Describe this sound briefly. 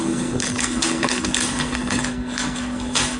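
Paper and cardboard being handled.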